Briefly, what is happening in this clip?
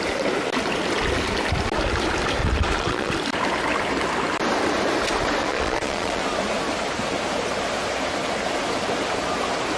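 Stream water rushing steadily over rocks.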